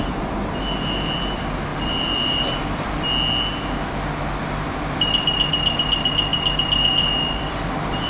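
Door warning beeps at an elevated electric-train station: a high beep repeating about once a second, changing for a couple of seconds past the middle to a rapid pulsing beep, then back to single beeps, over the train's steady low hum.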